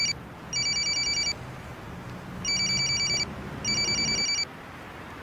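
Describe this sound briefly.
Mobile phone ringing with a trilling telephone-style ring, short rings coming in pairs, two and a half pairs in all.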